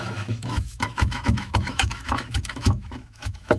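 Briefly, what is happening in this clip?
Earth being rammed with a tamper inside timber wall formwork.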